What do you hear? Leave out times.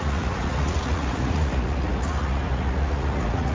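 Steady roar of road traffic around an open-air elevated train station, with a few faint clicks of coins dropping into a ticket vending machine.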